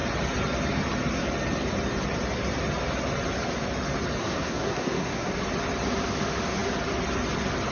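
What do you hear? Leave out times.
Waste medical blister aluminium recycling machine running steadily with a loud, even mechanical noise as it grinds and separates the material.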